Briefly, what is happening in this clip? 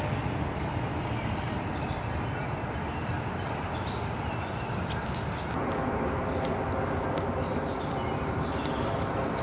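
Small birds chirping.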